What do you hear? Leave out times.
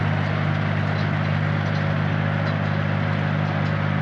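Kubota tractor's diesel engine running steadily under way.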